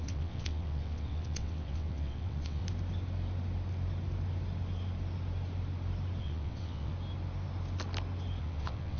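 A steady low rumble, with faint scattered sharp clicks and a few faint, short high chirps over it.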